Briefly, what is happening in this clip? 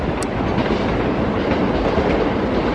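JR East E353 series limited express electric train running past at close range, its wheels rumbling and clacking over the track in a steady run of knocks.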